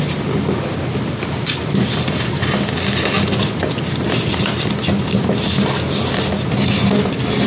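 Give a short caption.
A4 printer paper rustling and crackling faintly as it is folded and creased by hand, fingers sliding along the folds.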